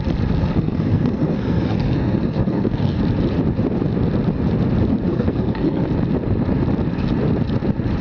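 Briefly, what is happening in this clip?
Wind rushing over the microphone of a road bike riding downhill at speed.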